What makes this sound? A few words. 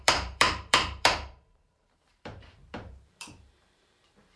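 hammer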